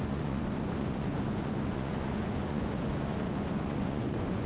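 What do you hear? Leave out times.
Thrush 510P turboprop engine and propeller running at takeoff power during the takeoff roll, a loud steady roar with a low hum and rushing air over the airframe.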